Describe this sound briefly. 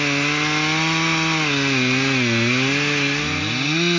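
Stihl two-stroke chainsaw running at high revs while cutting into a tree trunk, its pitch dipping and recovering again and again.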